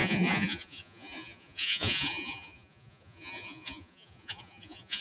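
Plastic toy vehicles and action figures being handled and clattering against each other. A rattling clatter comes at the start, another about two seconds in, and a few light clicks near the end.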